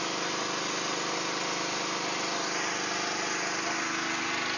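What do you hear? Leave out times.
Small 3 kW generator's 6.5 hp engine running steadily with a load plugged into its outlet.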